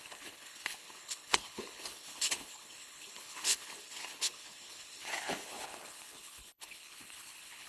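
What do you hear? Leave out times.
Dry leaf litter and stalks crackling and snapping, and soil crumbling and falling, as medicinal plant roots are pulled from the ground and shaken clean of earth. The sound comes as scattered sharp crackles and snaps over a faint steady hiss.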